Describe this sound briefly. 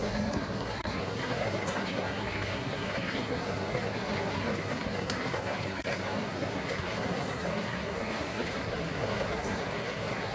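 Small forest creek trickling steadily, with a few brief high chirps now and then.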